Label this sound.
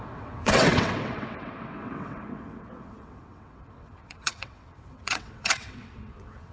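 rifle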